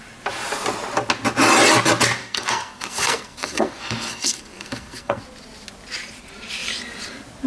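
A sheet of paper cardstock being handled: rubbing and sliding with a rustle, loudest about one and a half seconds in, followed by a run of short taps and rustles as it is laid down on the album cover.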